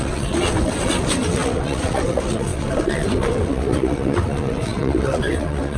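Domestic pigeons cooing steadily in the loft, with a few light clicks and rattles from a wire cage being opened and handled.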